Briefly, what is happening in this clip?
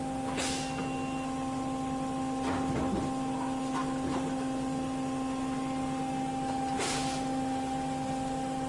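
Solder paste filling machine running with a steady hum.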